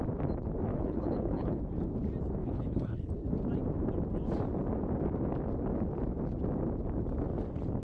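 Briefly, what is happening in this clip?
Steady wind noise on the microphone over choppy water around a small fishing boat.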